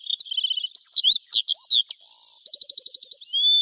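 Birds chirping: a steady string of high, varied whistled chirps and quick sweeps, with two fast trills of rapidly repeated notes.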